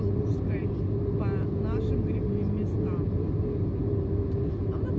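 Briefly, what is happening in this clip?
Steady road and engine noise inside a moving car's cabin: an even rumble with a constant hum that does not change.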